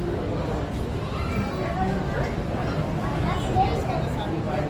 Soundscapes > Urban
Camp John Hay - General Ambience 2
This audio recording is included in the Camp John Hay Sounds Collection for the General Ambience Series pack. This recording, which immerses listeners in an authentic and richly textured soundscape, was done at Camp John Hay, a historic, pine-forested former U.S. Military Base in Baguio, Philippines, which has now been converted into a popular mixed-use tourist destination. The recording was made with a cellphone and it caught all the elements of nature and humans present at the site, such as the gentle rustling of pine needles swaying with the wind, birds calling from afar, visitors walking on gravel pathways, conversations being discreetly carried out, leaves flapping from time to time, and the quiet atmosphere of a high-up forested environment. These recordings create a very lifelike atmosphere that is very wide in usage from teaching to artistic work, and even in the background to just relaxing.
ambience, atmospheric, audio, background, cinematic, design, destination, environment, environmental, forest, game, immersive, location, mixed-use, mobile, natural, nature, outdoor, pine, quiet, recording, scenic, site, sound, sounds, tourist, trees